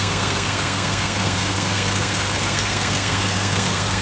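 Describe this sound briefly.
Thin slices of beef frying in hot oil in a frying pan, a steady, even sizzle that is the meat being seared first in Kansai-style sukiyaki. A faint low hum sits under it.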